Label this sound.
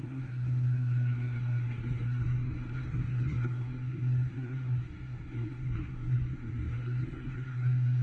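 diesel engine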